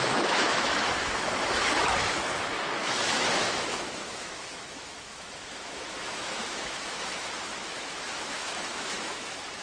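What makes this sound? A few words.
waves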